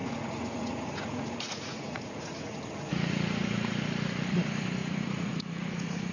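A small engine comes in about two and a half seconds in and runs steadily, after a few light knocks.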